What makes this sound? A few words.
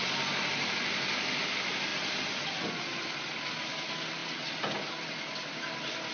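tractor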